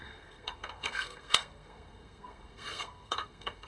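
Handling noise: light rubbing and rustling with a few small clicks as flat phone-stand pieces and a printed card are handled, the sharpest click about one and a half seconds in.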